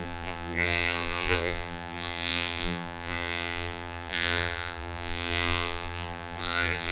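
A man breathing audibly through his nose close to the microphone: a run of hissy breaths, roughly one a second. There is a low bump about four and a half seconds in.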